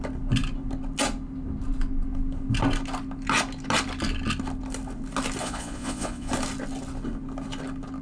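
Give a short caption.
Cellophane shrink-wrap crinkling and tearing as a Topps Gold Label baseball card hobby box is unwrapped and opened, with scattered sharp clicks and taps from handling the box and setting down its packs. A faint steady hum runs underneath.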